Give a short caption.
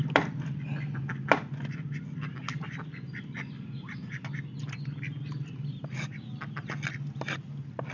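A group of domestic ducks quacking and chattering continuously over a steady low hum.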